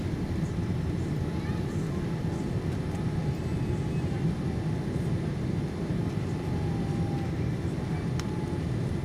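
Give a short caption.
Cabin noise of a Boeing 787-9 on final approach: a steady rumble of engines and airflow.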